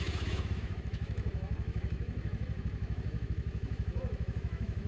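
A small motorcycle engine running at idle nearby, a steady fast low putter with a brief hiss at its onset.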